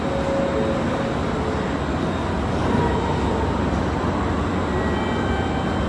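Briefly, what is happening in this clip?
Steady low hum and rumble of a JR Kyushu 885 series electric express train at a station platform, with a few brief faint tones now and then.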